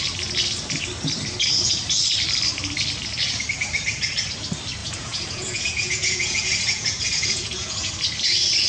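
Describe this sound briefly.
Outdoor chorus of birds chirping and insects trilling, a dense stream of short high chirps with no let-up.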